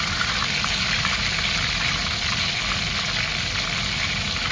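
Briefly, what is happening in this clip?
Ikan puput fish frying in hot oil: a steady sizzle.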